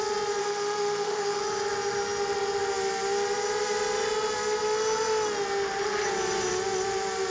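FPV quadcopter's electric motors and propellers, heard from the drone's onboard camera, whining steadily in flight, the pitch rising and dipping a little with the throttle.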